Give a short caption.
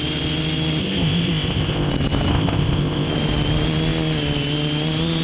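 Motors and propellers of an RC multirotor, heard from its onboard camera: a steady buzzing whine that rises and falls slightly in pitch with throttle.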